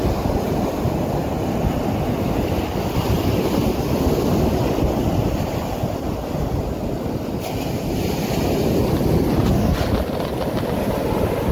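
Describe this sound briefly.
Steady rushing of wind and surf.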